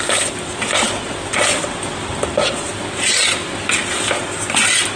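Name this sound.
spatula stirring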